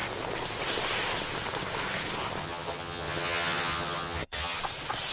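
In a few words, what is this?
frying food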